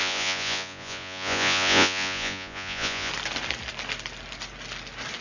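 Crinkling and rustling as a thin scarf is handled and unpacked, loudest about two seconds in, then settling to a quieter rustle.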